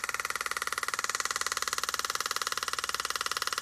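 Pneumatic hand-engraving tool hammering a graver into a metal plate, a rapid, even tapping that holds a steady rate while a line is cut.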